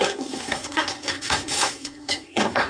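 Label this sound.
spoon and bowl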